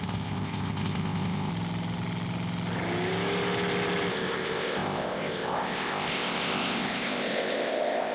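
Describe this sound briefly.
Injected Mopar Hemi V8 of a front-engine dragster idling steadily, dipping and picking up its revs a couple of times.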